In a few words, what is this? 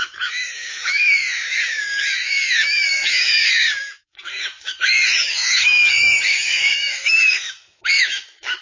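babirusa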